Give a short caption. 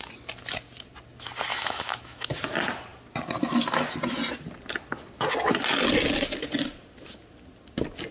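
A quilted leather handbag with a metal chain strap being handled: the leather rustling and creaking as it is turned and items are slipped into its front pocket, in irregular bursts with occasional sharp clicks.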